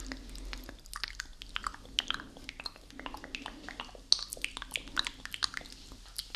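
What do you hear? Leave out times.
ASMR mouth sounds made right at the microphone.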